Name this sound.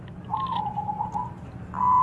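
zebra dove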